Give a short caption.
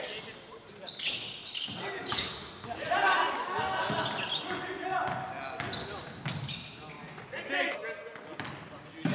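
Basketball game sound: a ball dribbling and bouncing on a hardwood court, with players' voices calling out indistinctly throughout.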